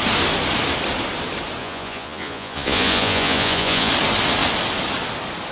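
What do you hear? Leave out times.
Full-scale two-story wooden house shaking and collapsing on an earthquake shake table. A rumble of the shaking builds.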